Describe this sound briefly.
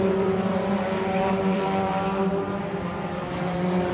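A pack of four-cylinder mini stock race cars racing around a dirt oval.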